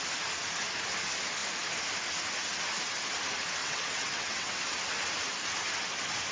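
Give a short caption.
Hailstorm: hailstones and rain pelting down onto the ground, a dense, steady rush that does not let up.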